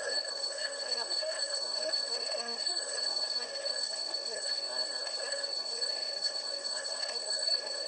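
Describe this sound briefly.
Alarm clock bell ringing loudly and continuously, a wake-up signal.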